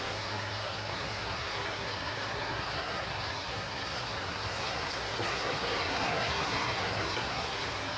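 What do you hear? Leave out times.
Small sea waves washing against shoreline rocks.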